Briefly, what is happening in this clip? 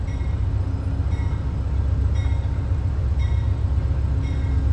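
Amtrak passenger train's diesel locomotive approaching, its low engine rumble growing steadily louder. Bells ring over it.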